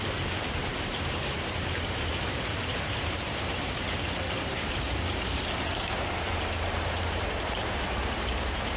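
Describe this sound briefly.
Steady rain falling, with individual drops ticking throughout and a low rumble underneath.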